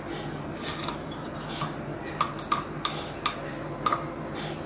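A few faint scrapes, then about five light, sharp clicks in the second half, from a small kitchen utensil being handled while ginger garlic paste is added to mashed potato.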